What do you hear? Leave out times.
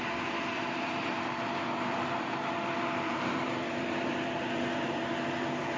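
Towable portable air compressor running steadily: an even engine drone with a constant hum and a rushing hiss.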